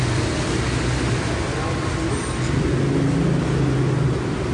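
Street traffic noise: a steady low rumble of vehicle engines.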